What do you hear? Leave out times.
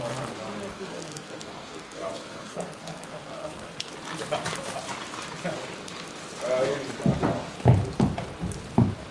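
Steady rain falling throughout.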